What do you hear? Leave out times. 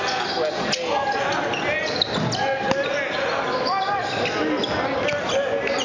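Live gym sound from a basketball game: a ball bouncing on the hardwood court among indistinct voices of players and spectators, echoing in a large gym.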